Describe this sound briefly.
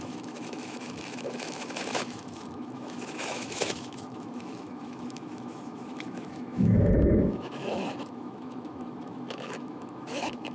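Crinkling and rustling of white stuffing paper being pulled out of a leather crossbody bag, with handling noise from the bag.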